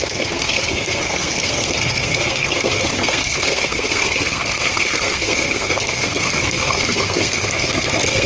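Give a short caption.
Water gushing from a hose into a plastic basin of small lòng tong fish, splashing as hands stir and rinse them in clean water. A steady high whine sits underneath.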